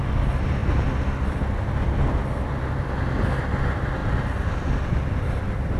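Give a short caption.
Wind blowing across the microphone: a steady, low, unpitched noise that swells and dips.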